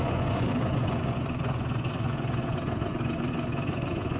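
Aprilia SR 50 scooter's 50 cc two-stroke engine idling steadily through a LeoVince RR aftermarket expansion-chamber exhaust.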